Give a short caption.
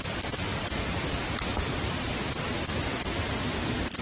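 Clicker of an HP-branded Apple iPod photo's click wheel: faint, sharp, high ticks coming in irregular runs as the menu is scrolled.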